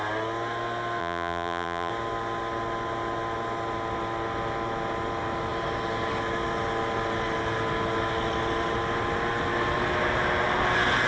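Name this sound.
motorcycle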